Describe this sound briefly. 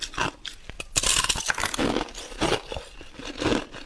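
Thin sheets of ice being bitten and chewed close to the microphone: steady, rapid crunching and cracking, with a few louder snapping bites.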